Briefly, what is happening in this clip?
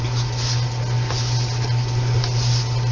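A steady low hum runs throughout, with a few faint, soft rustles of a hand on paper pages.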